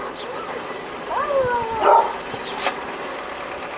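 A dog whining with a rising then falling pitch, then giving one short, loud bark about two seconds in.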